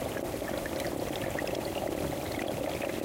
stream finland4
A small stream in the woods of Finland.
field-recording, stream, nature, water, river, ambient